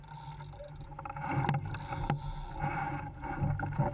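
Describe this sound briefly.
Water rushing along a sailboat's hull under sail, with wind on the microphone and occasional knocks from gear on deck.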